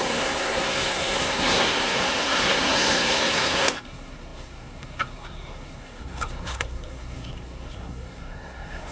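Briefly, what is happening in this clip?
Workshop taps and clicks.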